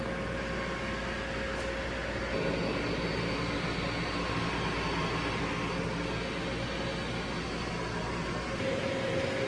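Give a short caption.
Water-damage drying equipment running with a steady fan hum and a constant tone: a Phoenix commercial dehumidifier blowing dry air through a plastic lay-flat duct up into the attic.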